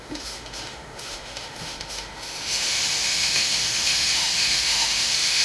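A battery-powered electric spice grinder running steadily, its motor grinding spice over the soup pot and starting a little under two and a half seconds in. Before it, light rustling and clicks as a paper spice sachet is torn open.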